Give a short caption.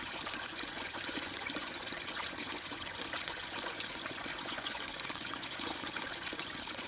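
Steady trickling and bubbling of aquarium water.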